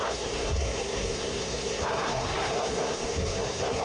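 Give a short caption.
Titan TTB350VAC 1300 W wet-and-dry vacuum running on its blow function: a steady motor drone with a constant whine, blowing high-speed air to clear leftover water from the engine bay. The rush of air swells in several brief louder gusts as the nozzle moves over the surfaces.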